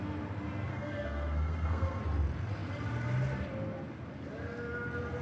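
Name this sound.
car horn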